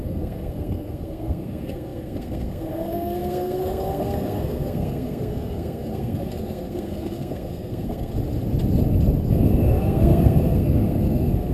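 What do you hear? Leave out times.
Low wind rumble and handling noise on a camera's microphone as it moves along a paved path.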